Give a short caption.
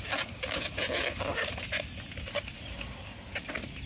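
Inflated rubber balloons let go, air rushing out of their necks in an irregular sputtering rasp.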